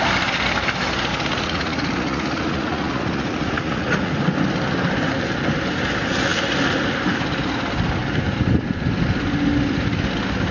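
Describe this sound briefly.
Diesel engines of Kobelco excavators running steadily under load as they dig and swing, with scattered short knocks through it.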